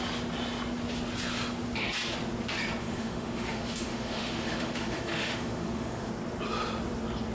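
Light rustles and small knocks from a person moving about and handling a rubber resistance band and its handles, with one sharper knock a little over one and a half seconds in, over a steady low hum.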